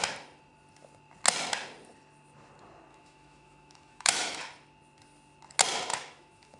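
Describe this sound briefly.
Hand staple gun firing staples through fabric into a softboard panel.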